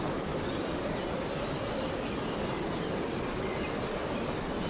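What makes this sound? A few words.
songbird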